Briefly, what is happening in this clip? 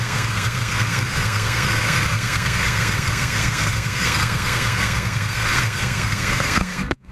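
Steady wind rush and engine drone of a motorcycle cruising at highway speed, picked up by a camera mounted on the bike.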